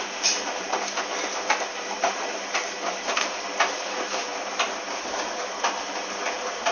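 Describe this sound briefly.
Hoover front-loading washing machine taking in water for the final rinse.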